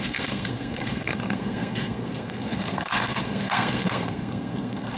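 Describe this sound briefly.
A slotted metal spatula scraping and scooping pie out of a disposable aluminium foil pie pan, the foil crinkling. Scattered short scrapes and clicks.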